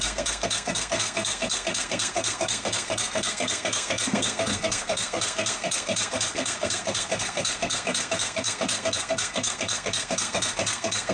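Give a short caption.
Home-built single-cylinder horizontal model diesel engine (20 mm bore, 44 mm stroke, converted from a hot-bulb engine) running under its own power.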